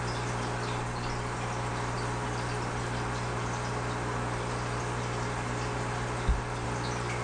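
Aquarium aeration running: air stones bubbling steadily in the tank over the constant low hum of the pump, with faint ticks of bubbles breaking. A short low knock comes near the end.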